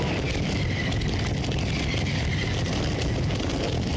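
Night mascletà firework barrage: firecrackers going off so fast that they blur into one unbroken, very loud rumbling rattle, heavy in the low end, as heard through a phone's microphone close to the firing line.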